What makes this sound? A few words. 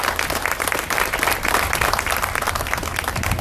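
applause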